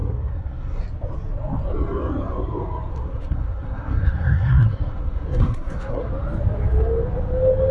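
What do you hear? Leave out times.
A TVS King auto-rickshaw's single-cylinder petrol engine running steadily as it drives through traffic, heard from inside its open cabin.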